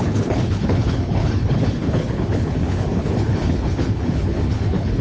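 Coromandel Superfast Express passenger coach running along the track, its wheels clattering irregularly over rail joints under a steady rush of noise, heard from an open coach doorway.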